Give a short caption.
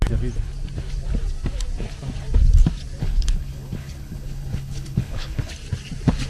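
Hiking boots and trekking-pole tips on a rocky mountain trail: irregular sharp clicks and taps, over a steady low hum.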